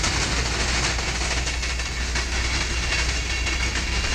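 Freight train rolling past: a steady rumble and rattle of steel wheels on rail, with faint clicking of wheels over the rail joints.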